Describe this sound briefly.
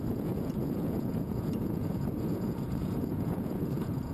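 Wind buffeting and road rumble picked up by a handlebar-mounted GoPro Hero 2 on a moving bicycle.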